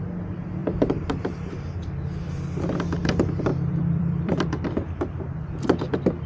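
Short clusters of sharp clicks and light knocks from handling the bungee cord and fittings on a plastic kayak's deck, over a steady low hum.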